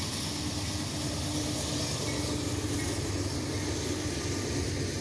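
Diesel freight locomotive passing close by, its engine droning steadily over the low rumble of the train. By near the end, loaded covered hopper cars are rolling past on the rails.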